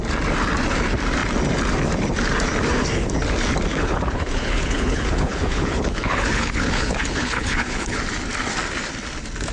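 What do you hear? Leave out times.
Mountain bike rolling fast down a dirt trail: wind buffeting the microphone and tyre noise over the ground, with frequent small clicks and rattles from the bike on the rough surface.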